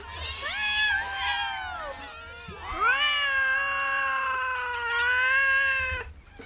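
A crowd of hungry street cats meowing over one another, begging for food. Several short overlapping meows come first, then one long, loud drawn-out meow lasting about three seconds, and more calls start again near the end.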